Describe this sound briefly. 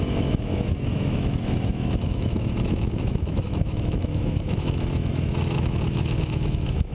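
Sport motorcycle engine running hard at track speed, its pitch rising and falling with throttle and gear changes, under loud wind rush on the camera microphone.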